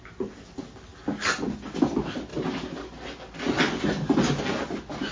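Two Shetland sheepdogs play-wrestling: scuffling together with dog panting and short dog noises. It starts in earnest about a second in and keeps on busily after that.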